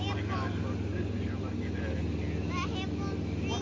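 Tour boat's engine running steadily under way, a loud, low drone.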